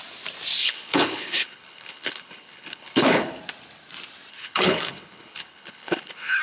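Heavy thuds of split jarrah firewood pieces dropped into a ute's tray, several loud knocks a second or two apart.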